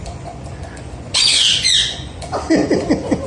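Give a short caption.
Stainless steel tumbler knocked over and pushed along a tiled floor by a rose-ringed parakeet, clinking and clattering again and again with a ringing metal tone.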